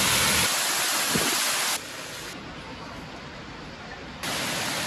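Steady rushing water, as of a fast river or spring, heard in three stretches that jump in level at cuts about one and a half and four seconds in, with a brief thump about a second in.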